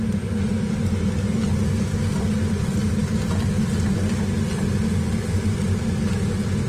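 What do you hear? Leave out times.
Egg and green onions sizzling as they fry in a ceramic-coated pan, stirred with a plastic spatula, with a few light taps of the spatula. A steady low hum runs underneath.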